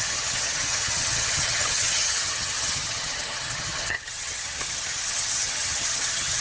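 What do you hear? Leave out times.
Spiced masala water boiling hard in an iron kadai, a steady sizzling hiss, as fried fish are tipped in from a bowl.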